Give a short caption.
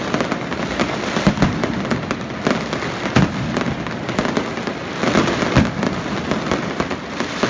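Aerial fireworks bursting in quick succession: many sharp bangs, several of them loud, over a steady crackle of the bursting stars.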